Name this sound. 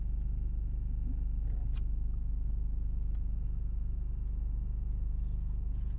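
car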